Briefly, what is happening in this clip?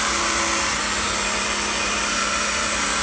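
Handheld electric belt sander with a 220-grit belt grinding the steel edge of an axe, a steady grinding hiss as the edge is dressed to take off the burr.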